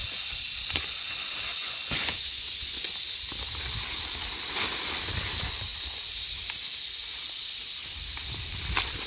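Steady high-pitched hiss with a few faint clicks scattered through it.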